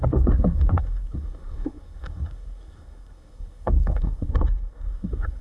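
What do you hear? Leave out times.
Water sloshing in a bait bucket of live shiners, heard from under the water inside the bucket.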